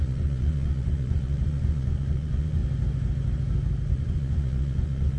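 Harley-Davidson Electra Glide Classic's air-cooled V-twin engine idling steadily with an even low pulsing. It is freshly reassembled and not yet warmed up, so the carburettor idle is still to be set.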